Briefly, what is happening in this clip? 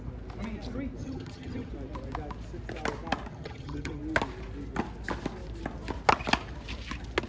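One-wall paddleball rally.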